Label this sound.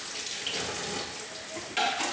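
water tap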